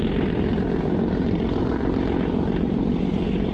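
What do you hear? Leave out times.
Metre gauge train running, heard from an open coach window: a loud, steady rumble of wheels on rail and rushing wind, with the diesel locomotive ahead droning under power.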